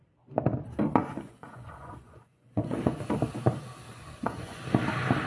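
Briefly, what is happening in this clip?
Soft, wet boiled ash gourd (petha) cubes tipped from a steel bowl into a hot aluminium kadhai: the steel bowl knocks and scrapes on the pan rim and the pieces tumble and clatter in.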